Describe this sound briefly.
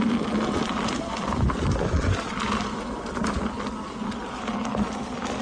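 Electric unicycle being ridden along a trail: a steady low hum from the wheel motor.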